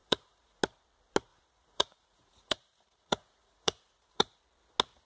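Small plastic-handled hatchet chopping into a thick wooden branch: a steady run of about eleven sharp blows, roughly two a second.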